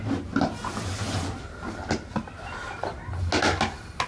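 Plastic disc golf discs being handled and lifted out of the bag: scattered light clicks and rubbing, a brief rustle about a second in, and a louder clatter of several quick knocks near the end as the discs knock together.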